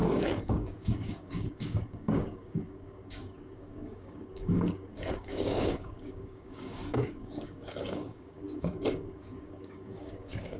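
Several people eating watermelon slices as fast as they can: irregular short biting and slurping sounds, with a few sharper clicks now and then.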